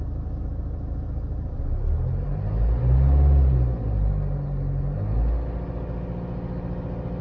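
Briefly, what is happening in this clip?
Toyota RAV4's four-cylinder diesel engine heard from inside the closed, sound-insulated cabin.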